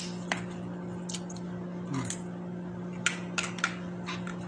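Close-up mouth sounds of eating ripe mango slices: a scattering of sharp, wet smacks and clicks as he bites and chews, over a steady hum.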